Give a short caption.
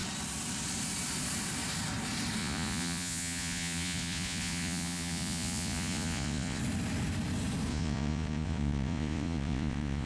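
Boeing 737-300's CFM56 turbofans running with a high whine.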